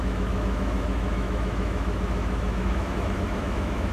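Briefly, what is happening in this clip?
A JNR DE10 diesel-hydraulic locomotive's engine runs steadily.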